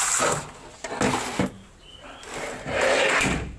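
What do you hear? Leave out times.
Household handling noises.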